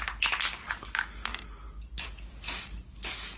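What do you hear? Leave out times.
Aerosol can of black matte spray paint.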